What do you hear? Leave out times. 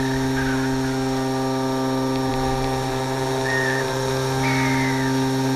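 Electric motor and propeller of a Parkzone Radian RC motor glider running at a steady pitch, heard from the camera on board.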